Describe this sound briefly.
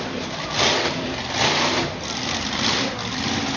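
Monster truck engines revving in repeated bursts, the pitch rising and falling.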